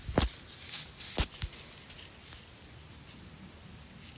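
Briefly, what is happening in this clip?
Steady, high-pitched insect chorus of crickets in the woods.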